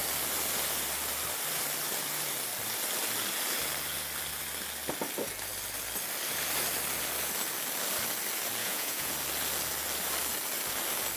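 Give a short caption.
Cut brinjal (eggplant) pieces sizzling steadily in hot oil in a steel kadai as they are tipped in and stirred.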